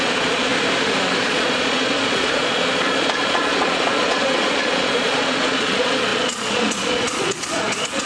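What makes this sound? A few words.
pipe threader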